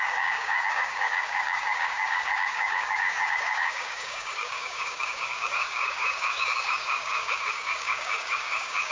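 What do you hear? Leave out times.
Dense chorus of frogs calling without pause, a fast pulsing trill in two pitch bands, one higher than the other.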